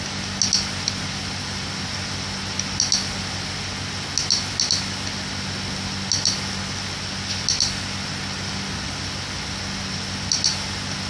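Mouse button clicks, about seven spread unevenly over several seconds, each a sharp double snap of press and release, over a faint steady hum.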